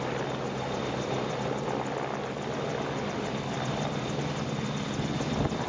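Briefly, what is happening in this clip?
AgustaWestland Merlin helicopter running.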